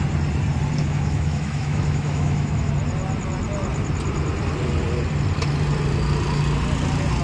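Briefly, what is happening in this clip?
Street traffic and nearby motorbikes running under a steady low hum, with indistinct voices in the background.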